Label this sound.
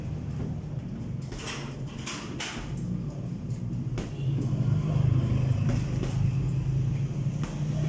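punching bag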